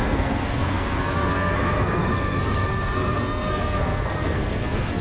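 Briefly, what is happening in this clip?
Riding an electric scooter (Suzuki e-Let's): a steady rush of wind and road noise, with a thin whine that slowly rises and falls in pitch as the speed changes.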